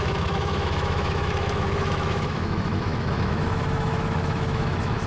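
Small boat motor running steadily, with a fast, even pulsing beat.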